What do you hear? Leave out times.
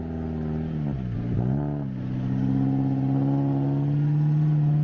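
Off-road 4x4's engine revving.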